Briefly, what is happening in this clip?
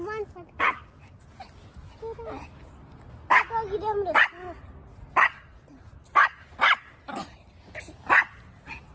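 Small dog barking in short, sharp, high yaps, over and over in quick runs.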